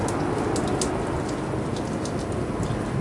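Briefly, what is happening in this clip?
Steady background hiss with scattered sharp ticks and crackles, about a dozen spread irregularly through it.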